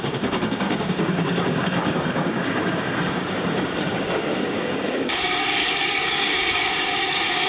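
GWR 2800 class 2-8-0 steam locomotive and its coaches passing at speed, with a rapid rhythmic clatter. About four and a half seconds in, the sound cuts abruptly to a steady rushing noise.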